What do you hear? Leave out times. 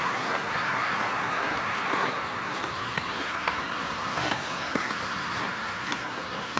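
Road traffic.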